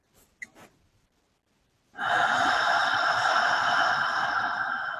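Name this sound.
breathing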